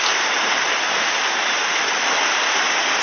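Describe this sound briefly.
Steady, even rush of water flowing in a concrete field ditch.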